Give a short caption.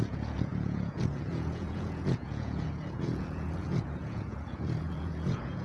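Hummingbird wings humming as the bird hovers close by: a low buzzing hum that shifts in pitch as it moves, with a few faint clicks.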